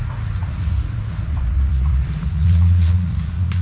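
Small birds chirping here and there over a loud, steady low rumble.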